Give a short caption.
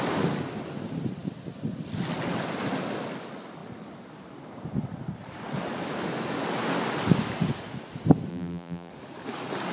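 Small waves breaking on a sandy shore and washing up the beach.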